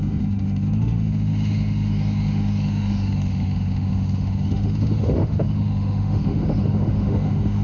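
Lamborghini Huracán EVO's V10 engine running steadily at low revs as the car rolls slowly by, with a brief rise in revs about a second in and light crackles from around the middle.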